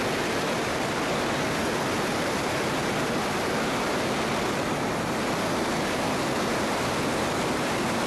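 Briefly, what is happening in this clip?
Iguaçu Falls: a loud, steady rush of a huge waterfall and its white-water rapids, a continuous wash of falling water without a break.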